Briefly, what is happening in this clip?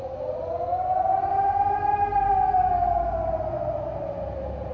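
Civil-defence warning siren wailing.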